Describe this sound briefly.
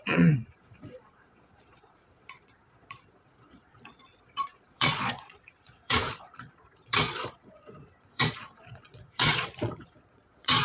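Metal spatula knocking and scraping against a wok while chicken and banana-stem pieces are stirred.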